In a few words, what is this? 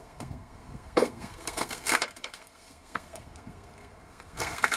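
handling noise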